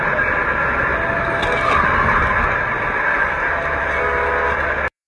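Steady road and engine noise of a car driving on a highway, picked up by a dashcam inside the cabin, cutting off abruptly near the end.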